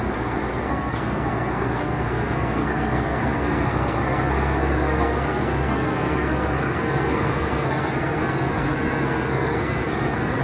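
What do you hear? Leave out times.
Merlo Roto 50.30S Plus rotating telehandler running steadily while its boom is raised by remote control.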